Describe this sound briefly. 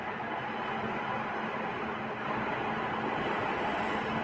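A loaded goods train's covered freight wagons rolling past close by: a steady rumble and rattle of steel wheels on the rails.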